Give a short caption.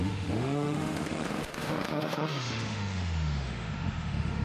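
Tuned BMW E30 engine revved in two blips, the pitch rising and falling back each time.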